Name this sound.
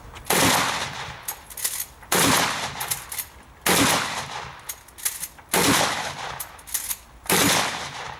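shotgun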